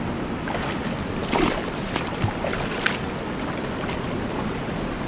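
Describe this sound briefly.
Steady rush of fast-flowing river water.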